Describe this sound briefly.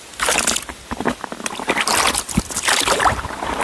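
Kayak paddle dipping into river water: a handful of short, irregular splashes and drips from the blade.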